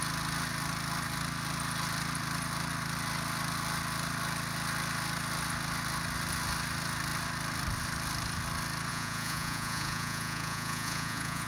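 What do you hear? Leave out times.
Ruris DAC 7000 ACC2 motor hoe running steadily under load as its rotary tines churn dry garden soil.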